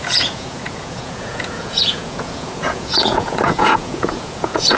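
A few light metallic clicks and scrapes as a small steel spring tab is handled and fitted over a motorcycle side stand's pivot bolt, with a quick cluster of them a little past halfway.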